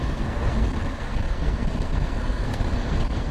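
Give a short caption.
Honda NC700X's parallel-twin engine running as the motorcycle rides off through town traffic, heard muffled from a microphone inside a closed jacket pocket.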